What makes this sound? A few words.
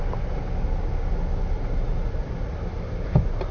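car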